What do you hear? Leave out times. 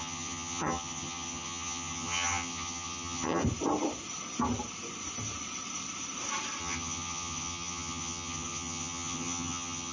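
Large sawmill band saw running with a steady hiss and a constant high whine.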